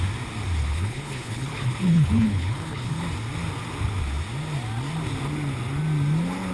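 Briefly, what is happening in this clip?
Kawasaki jet ski engine running hard, its pitch rising and falling again and again as the throttle is worked while manoeuvring in big surf.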